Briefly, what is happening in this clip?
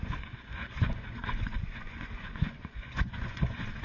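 Mountain bike riding fast downhill over dirt and gravel: wind buffeting the action camera's microphone, with tyre rumble and the bike rattling, and a few sharp knocks from bumps.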